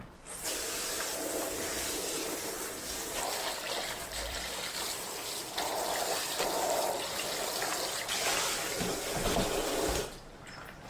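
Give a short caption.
Kitchen sink tap running onto rubber kitchen gloves as they are rinsed and scrubbed in a plastic basin of soapy water.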